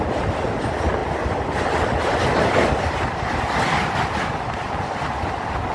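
Train running across a steel truss railway bridge: a steady loud rumble with the clatter of wheels on the rails, heard from just outside the carriage side.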